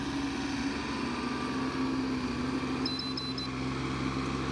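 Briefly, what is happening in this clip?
Tractor diesel engines running steadily under a trolley load.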